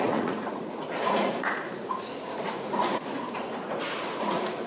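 Bowling alley ambience: scattered knocks and clatter of pins and balls, the last pins settling after a hit. About three seconds in comes one sharp, ringing metallic ping.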